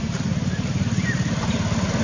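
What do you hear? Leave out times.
A small engine running and growing steadily louder.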